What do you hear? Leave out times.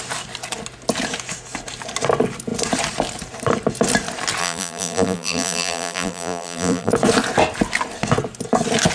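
A spoon tossing cauliflower florets through thick flour batter in a stainless steel bowl: irregular knocks and scrapes of the spoon against the metal.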